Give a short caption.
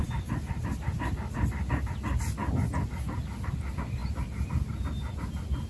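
Dog panting softly and quickly in an even rhythm.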